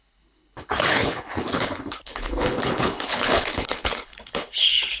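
Crinkling and rustling of a snack bag being handled and opened close to the microphone, a dense run of small crackles starting about a second in.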